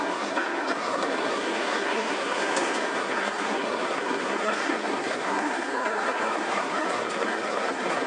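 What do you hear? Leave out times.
Marvel metal-cutting band saw running under power feed, its blade cutting through a metal bar: a steady whine over a rasping hiss.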